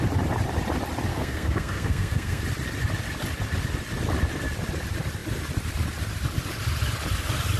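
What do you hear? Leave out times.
Motor vehicle engine and road rumble heard while driving along a road: a steady, continuous running sound with no sharp events.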